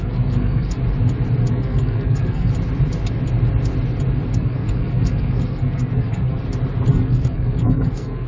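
Kia Morning city car under way, heard from inside the cabin: a steady low rumble of engine and road noise, easing slightly near the end.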